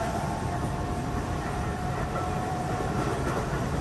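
Keihan electric limited-express train running along the line, heard from inside the front car: a steady rumble of wheels and running gear. A steady tone rides over it and fades out about three seconds in.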